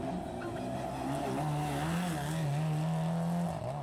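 Race car engine at high revs. Its note climbs about one and a half seconds in, holds steady at its loudest, then drops suddenly near the end.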